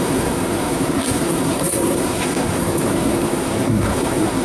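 Watery curry heating in an aluminium kadhai on a gas burner: a steady hiss with a few small sharp clicks, and a low thump about four seconds in.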